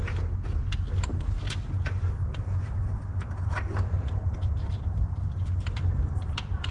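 Scattered light metal clicks and taps as a camshaft synchronizer is worked down into a Jeep 4.0 engine block, its gear being turned to mesh with the camshaft teeth, over a steady low hum.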